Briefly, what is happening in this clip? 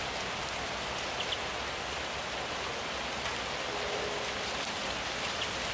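Steady outdoor hiss, even and unbroken.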